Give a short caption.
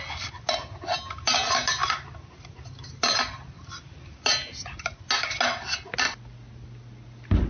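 A utensil knocking and scraping around inside a small stainless-steel pot, in irregular clanks, some ringing briefly.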